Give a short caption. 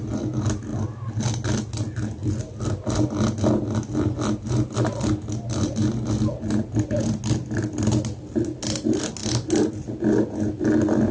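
Green plastic comb scratched close to a microphone.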